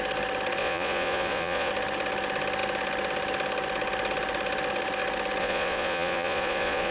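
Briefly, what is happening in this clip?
Home-movie film projector running steadily: an even mechanical clatter of the film transport with a steady tone through it.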